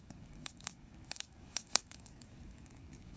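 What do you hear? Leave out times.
Wood campfire of logs and dead branches crackling.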